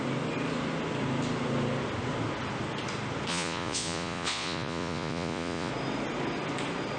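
Classroom room noise: a steady hum, broken about halfway by a few sharp clicks, the loudest two about half a second apart.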